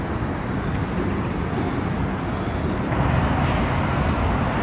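Steady outdoor background noise: a low rumble with a hiss over it, getting a little louder and brighter about three seconds in.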